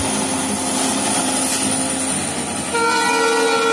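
Indian Railways diesel locomotive hauling a freight train past, then sounding its horn in one long, steady blast from about three seconds in.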